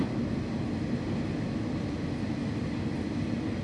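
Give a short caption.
KiHa 40 diesel railcar heard from inside the car: a steady low rumble of the diesel engine and wheels on the rails as it runs into the station.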